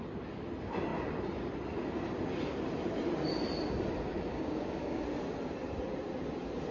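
New York City 6 subway train pulling into the station alongside the platform: a steady rumble of steel wheels on the rails that grows louder from about half a second in, with a brief high squeal about three seconds in.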